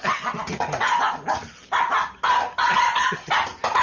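Small mixed-breed dog barking repeatedly in quick succession, demand barking for food.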